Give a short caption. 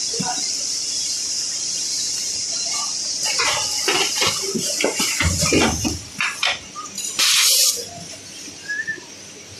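Plastic film on facial tissue packs crinkling and crackling as the packs are handled, over a steady high hiss from a tissue packing machine.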